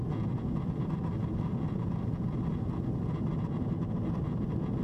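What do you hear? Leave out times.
Steady low cabin noise inside a Boeing 777-300ER airliner climbing at climb thrust on its GE90-115B engines, an even rumble with no changes.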